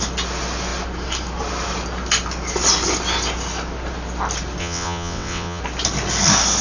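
Eating sounds: scattered small clicks and scrapes of a spoon in a plastic food tub, with a louder knock a little before the end, over a low steady hum.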